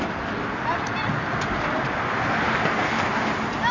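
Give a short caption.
Steady street and vehicle engine noise mixed with the indistinct chatter of many children's voices, with no single voice standing out.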